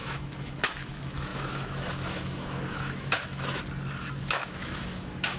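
Steel shovels scraping and crunching through a wet pile of gravel, sand and cement as concrete is mixed by hand, with a sharp scrape every second or so, irregularly spaced. A steady low hum runs underneath.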